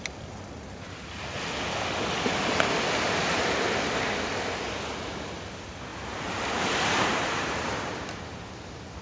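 Sea waves washing up on a sandy beach: two surges of surf that rise and fall back, with a few light clicks near the start.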